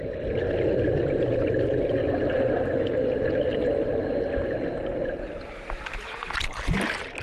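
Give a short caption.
Pool water heard underwater through an action camera's waterproof housing.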